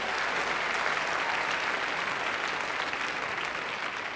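A large audience clapping, a dense steady applause that eases off a little toward the end.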